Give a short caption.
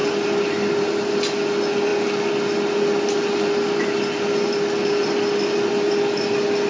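A steady mechanical hum with one constant tone, unchanging throughout, with a few faint clicks.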